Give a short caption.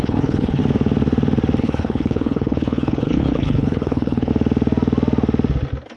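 Dirt bike engine running loud and close at a steady speed.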